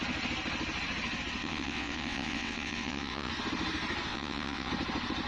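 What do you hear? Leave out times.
Single-cylinder diesel engine driving a portable circular-saw mill, freshly started and running steadily.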